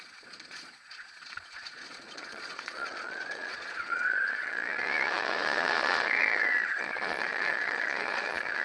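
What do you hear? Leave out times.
Mountain bike descending fast on a dirt forest trail: rushing tyre and wind noise with a steady high-pitched buzz whose pitch wavers.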